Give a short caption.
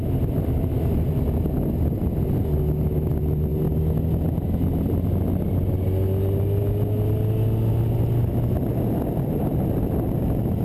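Honda CB1000R's inline-four engine running through an ixil Hyperlow exhaust while the motorcycle is ridden, the revs climbing and dropping back again and again as it pulls through the gears. Heavy wind noise buffets the tank-mounted camera.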